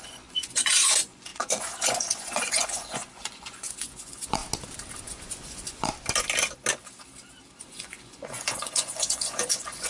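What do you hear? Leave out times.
A plastic water jug and its lid being washed in a stainless steel sink: tap water running.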